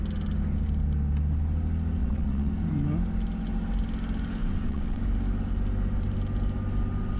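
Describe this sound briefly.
Mercedes G-Class engine running as the vehicle drives along a sandy track, with heavy wind rumble on a bonnet-mounted camera.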